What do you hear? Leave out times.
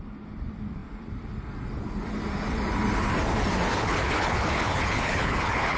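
Great Western Railway passenger train approaching and running past the platform.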